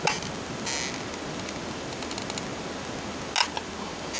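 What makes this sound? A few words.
tool tapping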